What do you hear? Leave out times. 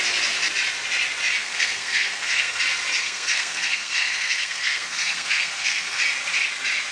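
Steam locomotive chuffing.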